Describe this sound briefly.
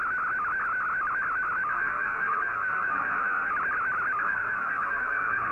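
Fldigi MFSK colour-picture transmission received on a shortwave receiver: a rapidly warbling tone between about 1 and 2 kHz over steady receiver hiss, each shift in pitch carrying the brightness of the image being sent line by line.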